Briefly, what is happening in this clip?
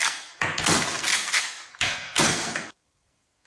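Marushin Winchester M1887 gas-powered airsoft shotgun, firing 8mm BBs and having its lever worked. A few lone lever clacks come first.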